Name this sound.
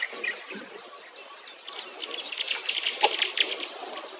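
birds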